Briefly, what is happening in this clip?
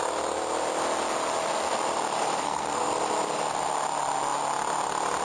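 Motorcycle engine under way, recorded from a camera mounted at the left mirror. Its pitch rises and falls several times as the revs go up and down through the bends, over steady rushing wind noise.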